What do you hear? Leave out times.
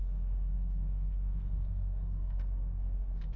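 Mitsubishi Pajero on the move: a steady low rumble of engine and road noise, with a few light knocks.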